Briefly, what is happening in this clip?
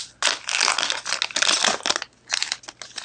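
Foil trading-card booster pack being torn open by hand.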